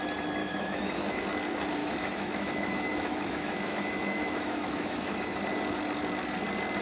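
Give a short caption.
Kenwood kitchen machine's motor running steadily as its mixing attachment kneads minced meat in a steel bowl.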